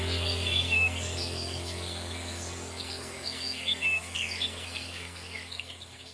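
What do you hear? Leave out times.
Birds chirping over a low steady hum.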